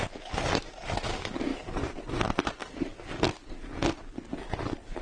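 Shaved ice with matcha being bitten and chewed in the mouth: dense, irregular crunching and crackling.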